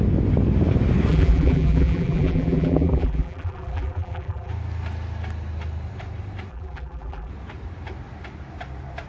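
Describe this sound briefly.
Old Maspion F-160S four-blade stand fan running.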